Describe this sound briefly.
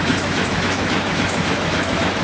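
Web stacker for web offset output running at speed: a steady mechanical clatter of belts and rollers with a patter of small ticks as printed sheets stream along its conveyor, over a steady low hum.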